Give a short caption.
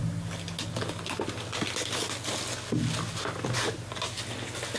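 Clear plastic shrink wrap being torn and crinkled off a trading-card box, with a few sharp knocks as the box is handled on the table.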